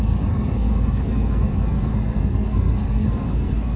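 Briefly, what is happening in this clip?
Steady low rumble of a moving car's road and engine noise.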